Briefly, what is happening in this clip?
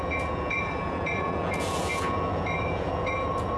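Slow freight train passing: a diesel locomotive's steady rumble over hopper cars rolling by.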